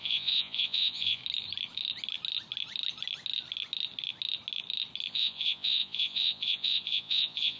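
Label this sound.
frog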